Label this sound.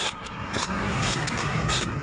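hand tools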